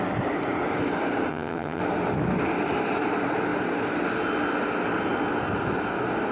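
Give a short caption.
Steady low hum of a boat's engine.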